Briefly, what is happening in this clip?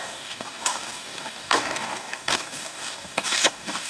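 Irregular sharp knocks and clicks of a black plastic water pipe and its white plastic compression coupler being handled and worked together.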